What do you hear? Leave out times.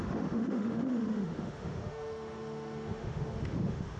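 A motor vehicle passing on a road.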